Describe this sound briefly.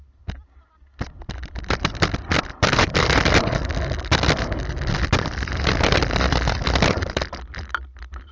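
Kick scooter rolling over rough asphalt.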